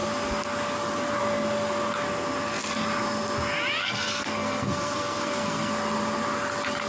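A steady hum with one constant tone under it. About halfway through comes a short wavering cry, its pitch going up and down, and a few light clicks follow near the end.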